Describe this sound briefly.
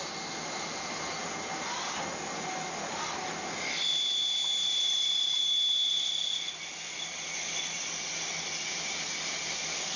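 Automated CNC lathe machining a brass bar under flood coolant: a steady hiss of coolant spray and cutting.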